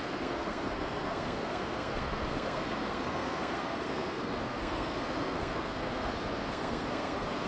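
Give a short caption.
Steady rush of flowing mountain-stream water.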